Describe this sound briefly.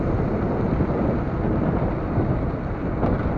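Wind buffeting the microphone of an EKEN H9R action camera on a moving bicycle: a continuous low, rushing noise that rises and falls.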